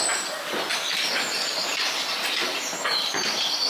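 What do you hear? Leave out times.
Small songbirds chirping and twittering throughout, with scattered light taps mixed in.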